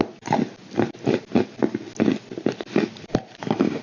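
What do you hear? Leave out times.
Close-miked biting and chewing of mouthfuls of clay paste.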